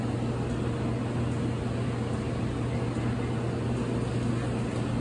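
Steady low mechanical hum: a constant drone with a few faint higher tones, from machinery running in the background.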